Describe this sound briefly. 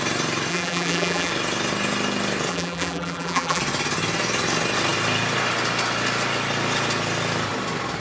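Portable generator's gasoline engine being pull-started: a few short cranking bursts.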